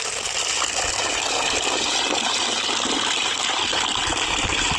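A strong jet of water from a 3D-printed centrifugal pump gushing and splashing steadily into a plastic bucket as it fills.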